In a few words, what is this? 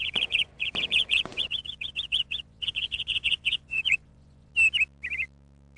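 bird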